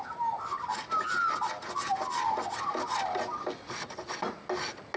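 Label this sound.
rasp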